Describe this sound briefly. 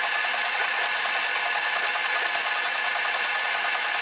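Tractor engine running loud and steady with a fast mechanical rattle. It has a blown head gasket letting coolant into the oil pan, and the owner is listening for a knock from it.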